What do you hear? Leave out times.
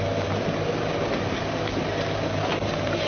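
Steady low hum and hiss of an old film soundtrack.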